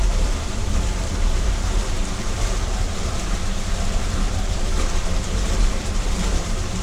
microphones placed down into the small dam